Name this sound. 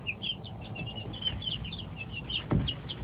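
chick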